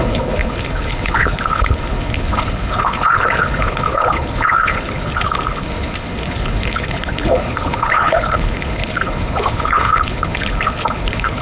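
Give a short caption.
Muffled underwater sound through an action camera's waterproof housing.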